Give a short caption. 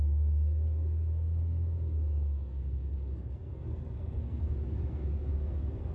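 Interior sound of a Denning Phoenix city bus under way, its rear-mounted Caterpillar diesel giving a loud low drone that steps up and down in pitch several times as the automatic gearbox shifts, with rising whines as it accelerates.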